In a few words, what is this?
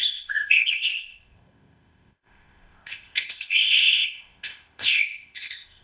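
thrush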